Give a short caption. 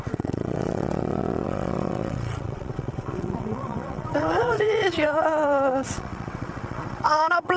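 Honda Ruckus scooter's 49cc four-stroke single-cylinder engine running under the rider.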